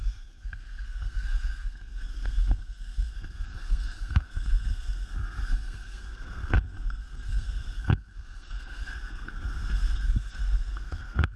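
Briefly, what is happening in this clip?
Wind buffeting the microphone of a skier's action camera as a low, gusty rumble, with skis scraping over snow and scattered knocks from bumps.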